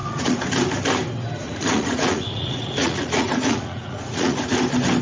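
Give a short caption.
Fresh corn cob rasped against a metal hand grater in a series of short strokes, grating the kernels off.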